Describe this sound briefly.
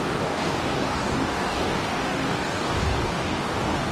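Steady rush of river water pouring over a dam spillway into whitewater below.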